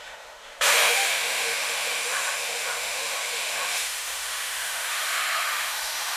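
Compressed air blasting steadily from an air nozzle into a small 90mm pulse jet's intake to start it, a loud hiss that switches on abruptly about half a second in.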